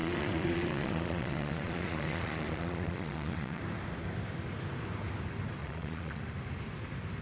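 Loaded ballast hopper cars of a long freight train rolling past, a low steady rumble of steel wheels on rail.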